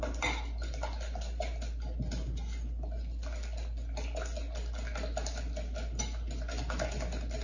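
A wire whisk beating thin banana-and-egg pancake batter in a ceramic bowl: a fast, steady run of light clicks as the wires strike the bowl, with a couple of sharper knocks, over a low steady hum.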